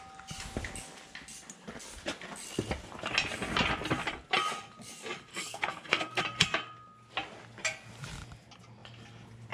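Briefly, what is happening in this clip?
Steel parts of an engine hoist clanking and clinking as the crane is bolted together.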